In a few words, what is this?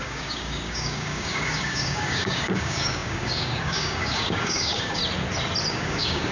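shotgun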